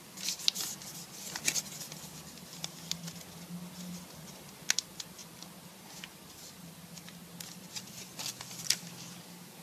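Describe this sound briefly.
Origami paper being folded and creased by hand.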